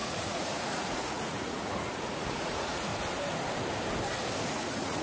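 Small lake waves breaking and washing onto a sandy shore, a steady rushing surf.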